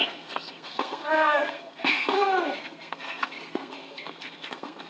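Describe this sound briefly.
Tennis match on a clay court.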